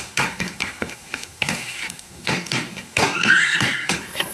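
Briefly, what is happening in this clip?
A spoon clinking and scraping against a bowl in quick, uneven taps as banana is mashed into yogurt and condensed milk, while a hungry baby monkey cries out several times in short, high, rising calls.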